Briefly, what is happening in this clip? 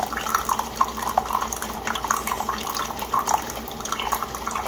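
Water from a Keurig K25 single-serve coffee maker pouring in a thin stream into a ceramic mug, a steady trickling splash, as the machine runs water through during its descaling cycle. A faint steady hum sits underneath.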